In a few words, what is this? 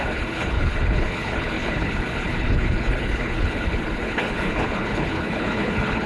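cable car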